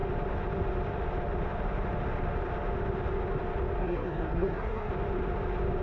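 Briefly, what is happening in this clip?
Indesit washing machine drum spinning at a steady high speed, heard from a camera inside the drum: a loud, even mechanical hum and motor whine with several steady tones that hold the same pitch.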